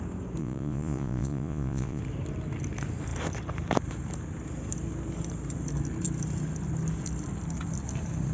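Steady low rumble of a bicycle ride on an asphalt road, with wind and road noise on the phone's microphone. Scattered clicks run through it, and there is a sharp knock about three and a half seconds in, from the shaking camera.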